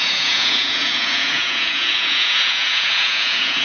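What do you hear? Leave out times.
Märklin model train, an E 69 electric locomotive pulling coaches, running along the layout's track: a steady, loud rushing hiss of wheels and motor with a slowly sweeping tone as it passes.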